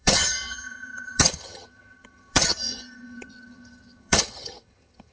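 Glock 35 pistol fired five times at a steel target, the shots a second or more apart. Between shots the struck steel rings on with a steady metallic tone.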